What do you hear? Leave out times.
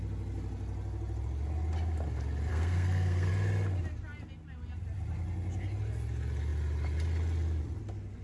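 Rock-crawler buggy's engine revving in repeated surges as it climbs a rock ledge, the pitch rising and falling with the throttle and dropping off briefly a few times between pushes.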